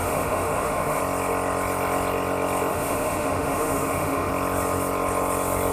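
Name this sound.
electric motor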